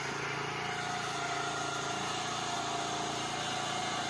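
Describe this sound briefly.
Engine of a Kummucit KM840/14 sickle-bar meadow mower running steadily as it cuts tall grass.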